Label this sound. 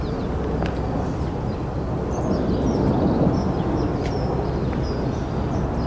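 bird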